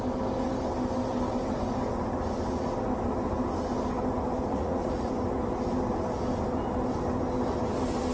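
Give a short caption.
Keisei 3500 series electric train standing at the platform, its onboard equipment giving a steady hum with a few held tones.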